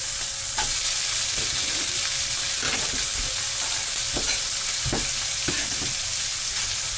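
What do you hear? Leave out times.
Sliced meat, and later shredded cabbage, sizzling steadily in an oiled nonstick frying pan over a gas flame, stirred with long wooden chopsticks that click and scrape against the pan now and then.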